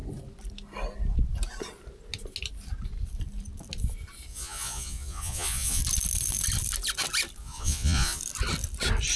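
A hooked catfish splashing at the water surface beside the boat, loudest about five and a half seconds in, over a low rumble.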